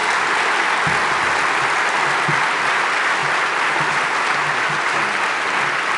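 A large audience applauding steadily, the clapping tapering off near the end.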